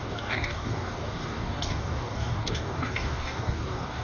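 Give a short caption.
Steady hiss and low rumble from a trail camera's microphone at night, with scattered short ticks and clicks.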